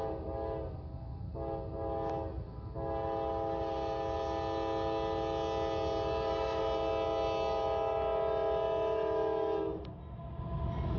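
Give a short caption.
Norfolk Southern freight locomotive's multi-chime air horn blowing for a grade crossing.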